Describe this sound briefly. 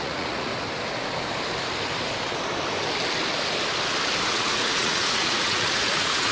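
A mountain creek's water rushing steadily.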